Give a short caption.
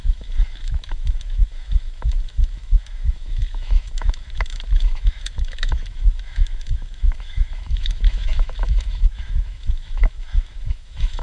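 Mountain bike ridden over a rough dirt trail, heard through a body-mounted camera: a constant low rumble with irregular thumps as the bike jolts over the ground, with frequent sharp clicks and rattles from the bike.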